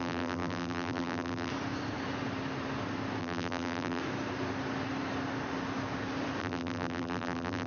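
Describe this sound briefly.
Heller CNC four-roll hydraulic plate bending roll running as its rolls turn and bend a steel plate.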